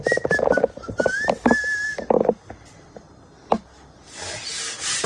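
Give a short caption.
A person whistling a wandering tune while scrubbing.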